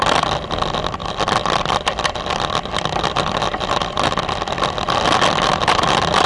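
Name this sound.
bicycle tyres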